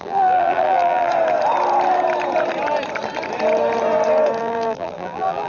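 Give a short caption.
Players and spectators shouting and calling across a soccer field, the words unclear.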